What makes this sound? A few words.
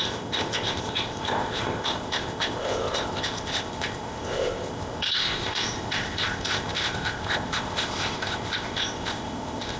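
caliper bracket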